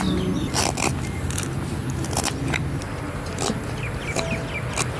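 Kitchen knife chopping ginger root on a wooden chopping block: sharp, irregular knife strikes against the wood, about nine over a few seconds, with faint bird chirps.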